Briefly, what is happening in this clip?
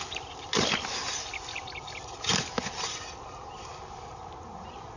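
A metal-bladed spade chopping and prying into damp earth and grass roots.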